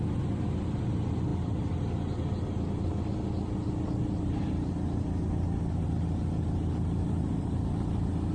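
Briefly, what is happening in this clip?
A vehicle engine idling steadily, an even low hum with no change in speed.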